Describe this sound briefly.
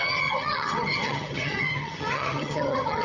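Children's voices shouting and chattering over one another, several at once and high-pitched.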